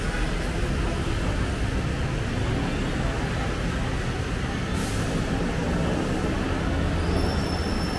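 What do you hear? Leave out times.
Steady low rumble of city vehicle traffic.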